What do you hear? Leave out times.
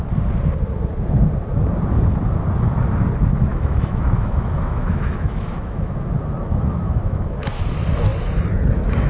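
Wind buffeting the microphone of an action camera on a paraglider in flight: a steady low rushing.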